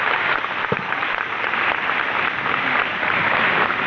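An audience of children applauding: many hands clapping irregularly.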